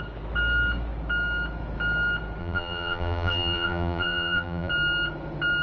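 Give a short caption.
Vehicle reversing alarm beeping in an even rhythm over a running engine.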